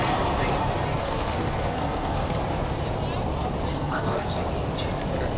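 Steady noise of a moving coach bus heard from inside the passenger cabin, with passengers' voices and chatter over it.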